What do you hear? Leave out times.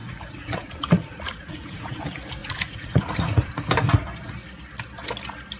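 A bare hand squishing and turning pieces of venison in a sauce marinade in a stainless steel bowl: irregular wet squelches, slaps and sloshes.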